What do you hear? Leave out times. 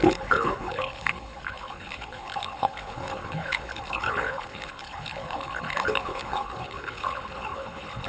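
Underwater sound from a submerged camera.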